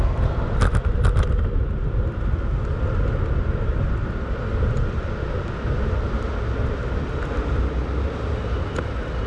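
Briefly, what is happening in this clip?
City road traffic heard from a moving bicycle.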